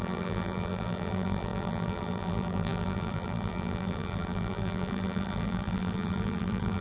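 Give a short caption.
Mobile crane's diesel engine running at a steady speed, a constant drone with a strong low hum, as it hoists a boxcar.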